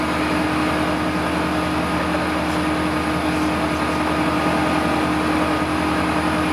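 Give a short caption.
Motor glider's piston engine and propeller droning steadily in flight, heard inside the cockpit with a constant rush of airflow.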